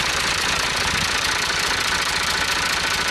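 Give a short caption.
Ford farm tractor engine idling steadily.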